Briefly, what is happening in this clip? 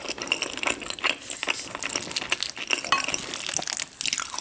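Close-miked chewing of soft, cheesy shepherd's pie (mashed potato, ground beef and vegetables): irregular wet mouth sounds and bites, one after another.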